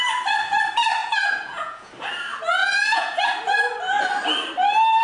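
High-pitched, squeaky voice chattering in short phrases that glide up and down, with no recognisable words.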